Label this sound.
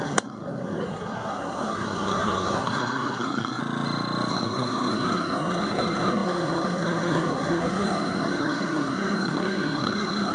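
generator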